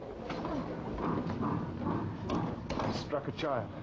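A door bangs and knocks, with scuffling, as people push through a doorway. Indistinct voices come in near the end.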